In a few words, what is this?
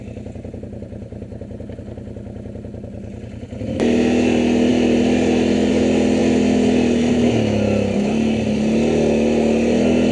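ATV engine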